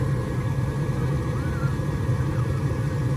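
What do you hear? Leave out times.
Gas furnace firing: the blue burner flames and the draft inducer motor run together as a steady, loud low rumble with a faint thin whine above it. The burners are lit, so this time the inducer has started and the pressure switch has closed.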